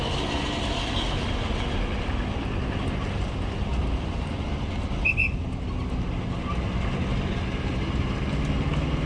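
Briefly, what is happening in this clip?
Truck running on the road, a steady engine and road rumble with hiss.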